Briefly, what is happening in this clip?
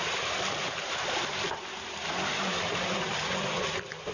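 A Suzuki Jimny four-wheel drive running along a muddy track, its engine droning under the rush of tyres churning through mud and water.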